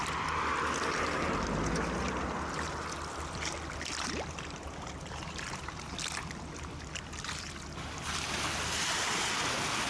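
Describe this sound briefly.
Small waves washing against the shore and wind gusting on the microphone, over a steady low engine hum that fades out in the later part.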